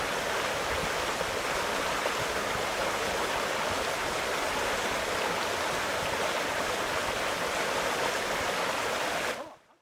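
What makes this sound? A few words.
stream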